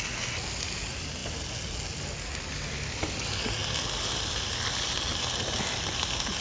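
Meat sizzling steadily on a hot braai grill, a little louder from about halfway.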